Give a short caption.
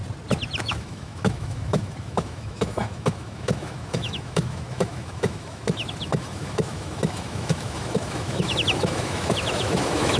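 Pointed iron digging bar stabbing into hard, dry dirt.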